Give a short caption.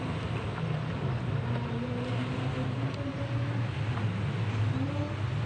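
Racing jet ski engines running on the water, several revving so that their pitch rises and falls, over a steady low rumble.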